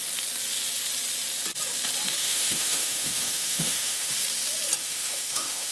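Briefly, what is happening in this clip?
Seasoned chicken thighs sizzling steadily in olive oil in a cast iron skillet over medium heat. A few sharp clicks and knocks come through.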